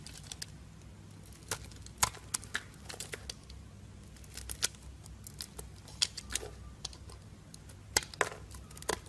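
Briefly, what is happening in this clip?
Utility-knife blade cutting and shaving a bar of soap: irregular, crisp crackles and scrapes as flakes and chunks break away, quiet overall with a faint low hum underneath.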